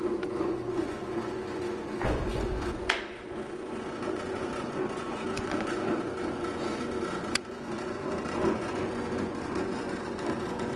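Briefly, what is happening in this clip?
Wellsaw Model 8 horizontal band saw, driven by a 1 hp three-phase Westinghouse motor, running steadily with its blade cutting through a wooden block.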